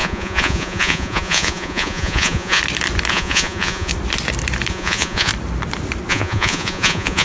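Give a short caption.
Handmade paper craft pieces and a paper bag crinkling and crackling as fingernails pick at them, giving many small sharp clicks and rustles.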